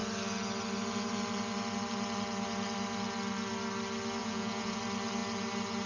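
DJI Mavic Air 2 quadcopter lifting off and hovering low: its four motors and propellers give a loud, steady buzzing hum, a strong low tone with a stack of higher tones above it.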